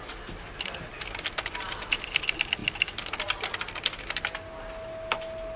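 Typing on a computer keyboard: a quick run of key clicks, thickest through the middle, over a low steady hum, with a faint steady tone coming in near the end.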